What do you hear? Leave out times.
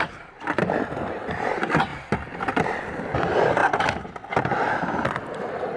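Skateboard wheels rolling over smooth skatepark concrete, with a number of sharp clacks as the board and trucks hit the surface.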